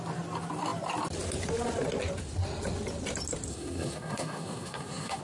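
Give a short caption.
Scattered light clicks, taps and rattles of wiring and a screwdriver as a motorcycle's finned aluminium rectifier-regulator is set in place and screwed to its mount, over a faint steady hum.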